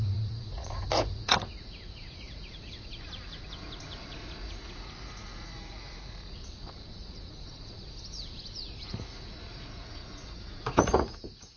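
Forest ambience with a steady high insect hum. Two sharp clicks of a panel door's knob and latch come about a second in, and a short cluster of loud knocks, a door thunking shut, comes about ten and a half seconds in.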